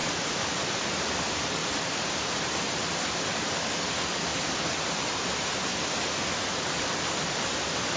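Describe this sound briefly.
Small rock waterfall in two streams, splashing down over mossy rocks into a foamy pool: a steady rush of falling water.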